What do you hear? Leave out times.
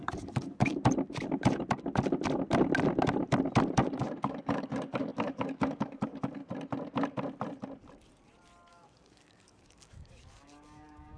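Wooden pestle pounding chopped green onion, garlic and salt in an enamel bowl.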